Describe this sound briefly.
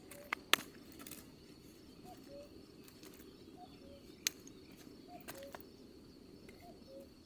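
Outdoor ambience of insects.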